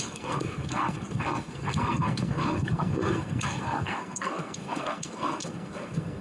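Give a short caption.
Two Irish Wolfhounds play-fighting: irregular bursts of dog noises and scuffling, with sharp clicks scattered through.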